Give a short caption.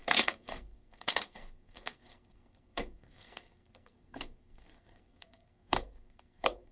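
Clear slime mixed with eyeshadow being squished and pressed by hand, giving a run of sharp, irregular crackles and pops with short gaps.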